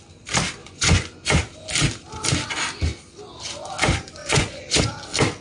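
Chef's knife chopping Swiss chard (silq) leaves on a plastic cutting board: a steady run of knocks, about two a second, with a short pause midway.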